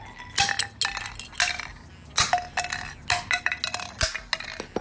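Stanley claw hammer repeatedly striking a cheap plastic earbud charging case on concrete: about eight sharp blows in quick succession, some followed by a short ringing tone, as the case breaks apart.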